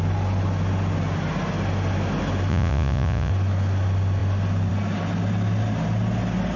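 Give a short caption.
Diesel train passing close along a station platform, its engine a loud, steady low hum.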